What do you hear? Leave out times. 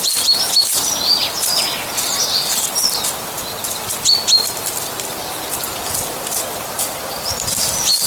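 Hens scratching and pecking through dry leaf litter and twigs: irregular rustling and crackling.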